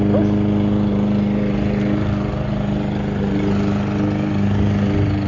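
Craftsman M260 gas walk-behind lawn mower engine running at a steady speed as it is pushed across grass.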